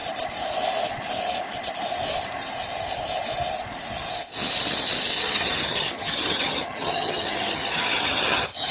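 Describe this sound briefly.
A hand chisel cutting into a spinning acacia wood blank on a lathe: a continuous scraping hiss as shavings peel off, broken by many brief gaps where the tool lifts from the wood, over the lathe's steady running hum.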